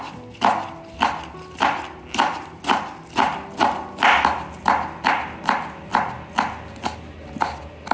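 Kitchen knife chopping soaked wood ear mushroom into thin strips on a wooden cutting board: a steady run of sharp knocks about two a second.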